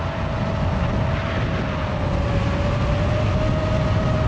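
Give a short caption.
Quadcopter drone's electric motors and propellers whining in flight over a steady rush of wind noise.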